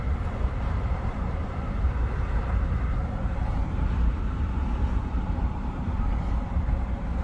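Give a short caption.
Steady noise inside a moving car's cabin: a low, even rumble of tyres on the road and the engine, unchanging throughout.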